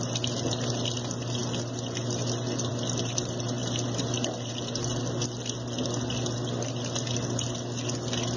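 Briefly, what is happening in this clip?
Consul Maré top-loading washing machine filling: a stream of water pours into the tub onto the wet cloths, steady throughout.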